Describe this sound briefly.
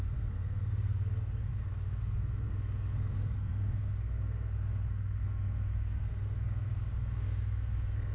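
Motorcycle riding along at steady road speed, heard from a microphone on the bike: a steady low rumble of engine and road, with the engine note drifting slightly up and down as the speed changes.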